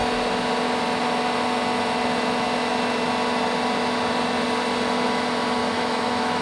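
Steady electrical hum of a large sheet-metal press with several fixed tones over a faint hiss, even in level throughout, with no impact or stroke heard.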